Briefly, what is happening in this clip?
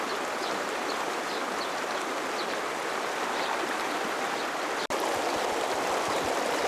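Shallow river rushing over stones.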